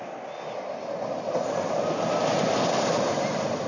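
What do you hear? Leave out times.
Sea waves breaking and washing up the sand.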